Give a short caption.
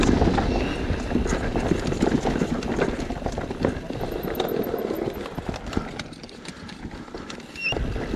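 Cube TWO15 downhill mountain bike descending a dry, dusty dirt track at speed: tyres running over dirt and stones and the bike rattling over the bumps.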